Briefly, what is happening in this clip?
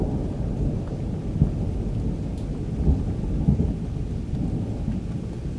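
Thunder from a nearby storm.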